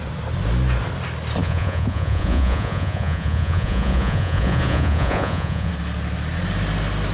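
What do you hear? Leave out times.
Jeep Wrangler TJ's 4.0-litre straight-six engine working at low speed over boulders, swelling and falling back again and again with throttle blips.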